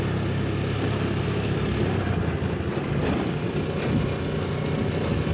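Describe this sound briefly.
Vehicle engine running steadily while riding along, with road and wind noise and a few light knocks.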